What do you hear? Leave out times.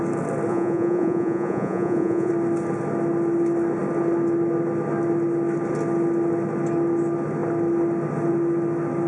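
Steady cabin noise inside an Airbus A320 on the ground: an even hum with one strong, steady mid-pitched tone running through it and fainter higher tones above.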